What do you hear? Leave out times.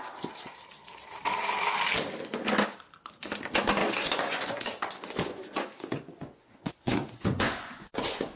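Homemade Rube Goldberg machine running through its chain reaction: a skateboard rolling on a table, toy blocks toppling and toy cars running down a plastic track, and a wooden stick knocking a book off a shelf. It comes through as a fast string of knocks and clatters with short stretches of rolling between them.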